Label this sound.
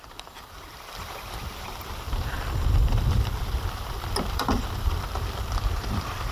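fishing reel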